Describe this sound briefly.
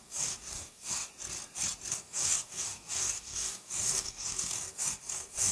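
One-man crosscut saw cutting through a maple log by hand, bucking it into firewood rounds.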